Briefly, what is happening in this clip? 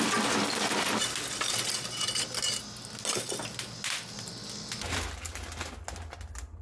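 Lump charcoal in a Big Green Egg kamado firebox clinking and cracking as the fire is lit and tended: sharp glassy knocks.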